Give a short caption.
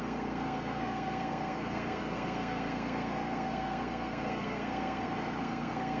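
A steady mechanical drone with a constant whine over it, running without a break.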